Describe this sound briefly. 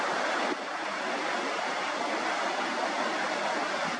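Fast-flowing stream rushing over rocks and down a small waterfall: steady white-water noise.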